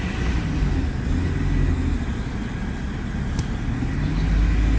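BMW N52 inline-six engine running, with its speed rising about three to four seconds in. It runs smoothly at this moment, without the rough-idle misfire it is being diagnosed for.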